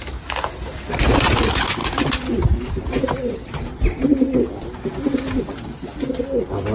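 Domestic pigeons cooing over and over, with a brief loud clatter about a second in and a smaller one near the end.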